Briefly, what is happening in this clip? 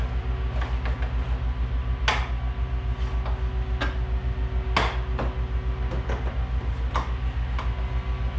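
Plastic truck grille being pressed onto the front end, with several sharp plastic knocks and clicks as it is pushed into its mounting clips.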